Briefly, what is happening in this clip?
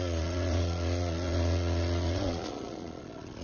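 Two-stroke chainsaw ripping lengthwise along a log under load, its engine note wavering as the cut goes.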